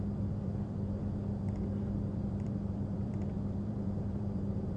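Steady low electrical hum with background hiss from the recording setup, with a few faint clicks scattered through it.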